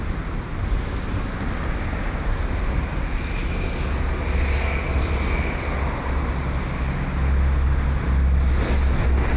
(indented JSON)
{
  "title": "Puxin - traffic noise",
  "date": "2013-08-14 11:44:00",
  "description": "Front of the station's traffic noise, Sony PCM D50+ Soundman OKM II",
  "latitude": "24.92",
  "longitude": "121.18",
  "timezone": "Asia/Taipei"
}